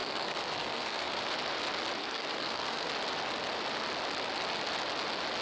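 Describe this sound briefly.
Steady, loud rush of airflow over a wing-mounted camera in flight, an even hiss with no distinct engine tone and no change in level.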